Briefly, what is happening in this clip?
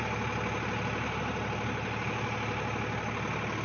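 Sonalika 47 tractor's diesel engine running steadily as the tractor drives along, heard close up from the driver's seat.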